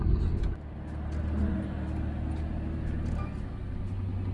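Steady low engine and road hum heard inside a vehicle's cabin while driving, louder for about the first second, then settling to an even hum.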